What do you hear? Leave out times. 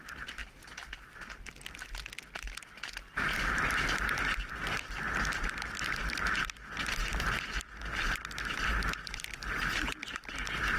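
Wind rushing over a helmet-mounted camera microphone while a ridden horse moves fast along a wet, muddy track, with its hooves knocking and splashing through the mud.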